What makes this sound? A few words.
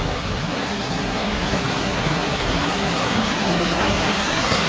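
water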